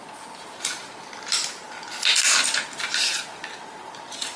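Handling noise from a small accessory pack being opened by hand: a handful of short, quiet rustles and scrapes of packaging, the loudest about two and a half seconds in.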